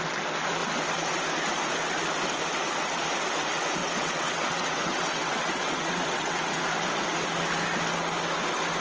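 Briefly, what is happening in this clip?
Shallow river water rushing steadily over stones.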